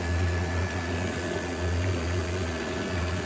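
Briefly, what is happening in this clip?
XWOW R2 robot vacuum and mop running across a tile floor: a steady motor hum with a faint high whine over it.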